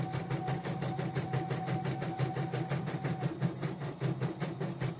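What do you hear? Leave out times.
CNY portable computerized embroidery machine stitching in a fast, steady rhythm on its test run after a mainboard and touchscreen repair.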